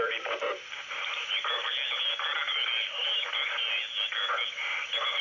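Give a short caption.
A Uniden Bearcat scanner plays the intercepted transmission of a Uniden DX4534 cordless phone in voice-scramble mode.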